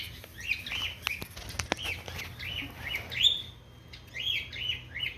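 A bird chirping over and over, a quick run of short, high chirps several times a second, with a few sharp clicks about one and a half seconds in.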